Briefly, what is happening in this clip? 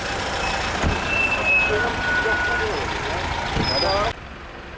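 Car horns honking repeatedly from a slow convoy of cars in celebration, several horns of different pitch overlapping in short rhythmic blasts.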